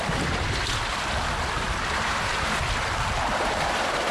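Wind buffeting the microphone and water rushing along the hull of a racing yacht under sail, a steady rushing noise that cuts out for a moment near the end.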